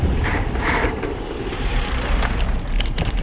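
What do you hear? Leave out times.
Wind buffeting the camera microphone and tyres rolling on asphalt while a bike is ridden at speed.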